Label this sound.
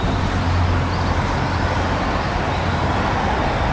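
traffic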